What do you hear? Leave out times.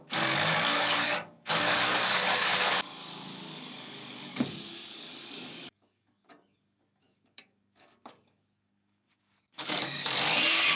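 Power drill drilling holes through a wooden flatbed deck. It runs in a series of separate bursts with short pauses between them.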